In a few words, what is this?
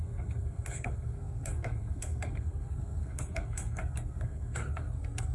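mixer buttons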